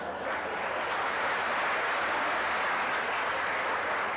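Live theatre audience applauding, swelling about half a second in and dying down near the end.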